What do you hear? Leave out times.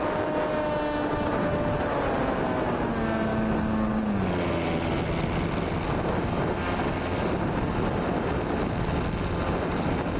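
Brushless electric motor and propeller of an RC plane running, heard from the camera on board the plane over a rush of wind noise.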